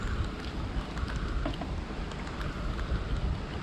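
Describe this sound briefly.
Rain falling on shallow water flowing over a path, with a low wind rumble on the microphone and scattered sharp ticks of drops.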